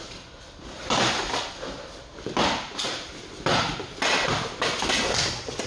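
Sharp thuds of taekkyon sparring: kicks and gloved strikes landing on padded headgear and guards, mixed with feet stamping on a wooden floor. The hits are spaced out at first and come quickly in the last two seconds.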